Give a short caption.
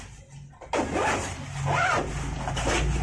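Nylon puffer jacket being zipped up and adjusted.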